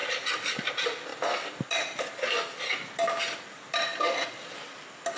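A spoon stirring and scraping thick onion-spice masala against the sides and bottom of a pressure cooker, with irregular scrapes and ringing clinks as the masala is roasted. It grows quieter near the end.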